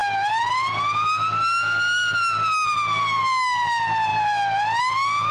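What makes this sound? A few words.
siren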